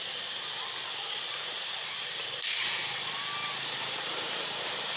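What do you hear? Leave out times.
Outdoor tree-canopy ambience.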